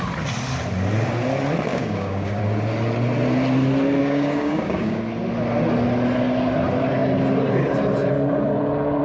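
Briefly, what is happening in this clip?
Turbocharged drag cars launching and accelerating hard down the strip. The engine note climbs in pitch several times, dropping back at each upshift, and fades as the cars move away.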